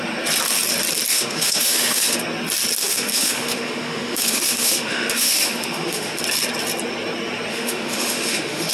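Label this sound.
plastic packaging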